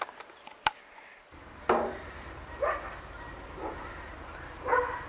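A dog barking four times, about once a second. Before the barking, a few sharp clicks.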